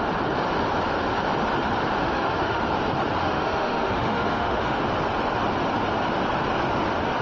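Creek water rushing and splashing over rocks in a shallow rapid: a steady rush of water.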